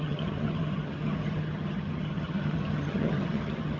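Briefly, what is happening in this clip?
Bass boat's outboard motor running steadily at low speed, a low even hum.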